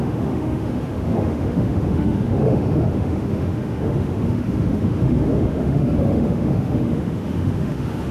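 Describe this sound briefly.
Thunder over a steady hiss.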